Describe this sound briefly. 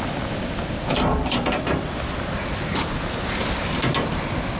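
Metal clicks and clanks as a combination padlock is worked off the hasp of a steel shipping container door and the door's locking-bar handles are taken hold of, over steady wind and rain noise.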